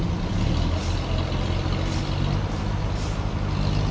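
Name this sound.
forklift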